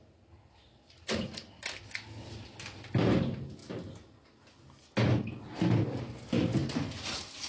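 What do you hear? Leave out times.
Knocks and scrapes of a foil-lined baking tray being set into an open oven and pushed onto the wire rack.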